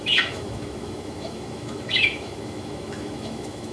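A budgerigar gives two short chirps, one just after the start and another about two seconds in.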